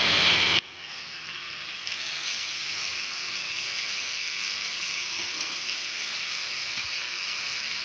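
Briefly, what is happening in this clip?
Metal clinks, knocks and scraping from a spanner and hands working on a bandsaw mill's V-belt pulley and its hub nuts, irregular and close together.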